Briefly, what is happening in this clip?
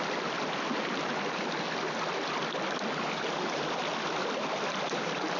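Shallow creek water running steadily over rocks in a riffle, a constant even rushing, with a few faint ticks scattered through.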